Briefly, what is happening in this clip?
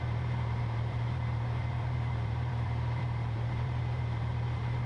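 Single piston engine and propeller of a light plane running steadily in flight, heard from inside the cockpit as a loud, even, deep drone.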